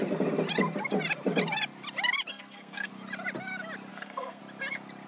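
People's voices talking nearby, with a steady low hum from about one and a half seconds in; the firecracker string is not yet set off.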